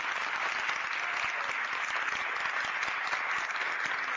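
Audience applauding: many people clapping steadily without a break.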